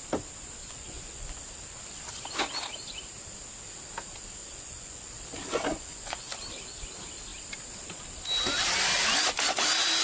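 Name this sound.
cordless drill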